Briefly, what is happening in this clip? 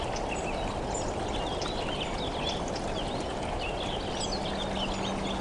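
Steady rush of wind and road noise while travelling along a country road, with birds chirping throughout.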